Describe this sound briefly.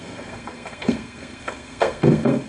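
Loose cables and plugs being handled and dragged across a wooden console top: a series of short knocks and clatters.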